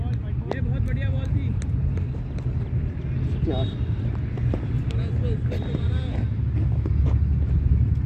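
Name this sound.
voices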